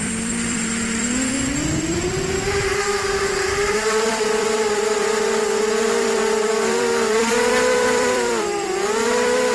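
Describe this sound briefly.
Radio-controlled drone's motors and propellers, heard from the camera on board.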